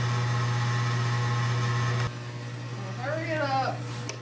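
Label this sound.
buzz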